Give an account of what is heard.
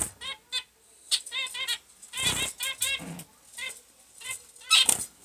Sound effects > Animals
Songbirds - Zebra Finch; Two Finches Chirping and Flapping Wings
Two zebra finches chirp and flutter in cage.
birds, zebrafinch, finch